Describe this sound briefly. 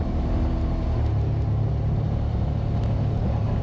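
Polaris RZR 900 Trail side-by-side's parallel-twin engine running under way on a gravel trail.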